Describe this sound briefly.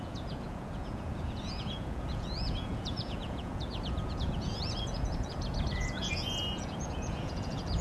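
Small songbirds calling over a steady low outdoor rumble.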